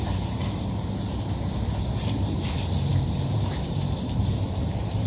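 Water from a garden hose splashing steadily onto a wet carpet, a continuous hiss, over a steady low rumble.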